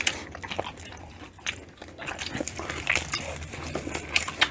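Close-miked eating sounds: wet chewing, lip smacks and small irregular clicks as people eat a seafood boil with corn on the cob.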